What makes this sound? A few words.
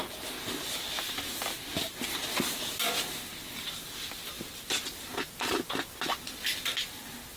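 pouring water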